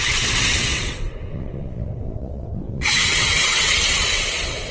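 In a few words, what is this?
hiss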